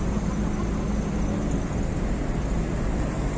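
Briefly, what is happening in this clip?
Steady rumble of street traffic and running engines, with a constant low hum and no distinct events.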